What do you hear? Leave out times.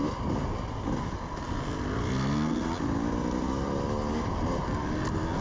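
Husqvarna 300 two-stroke dirt bike engine being ridden, its pitch rising and falling over and over as the throttle is opened and rolled off, with steady wind noise on the microphone.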